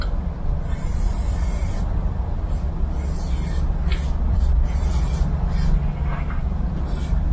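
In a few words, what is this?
spray can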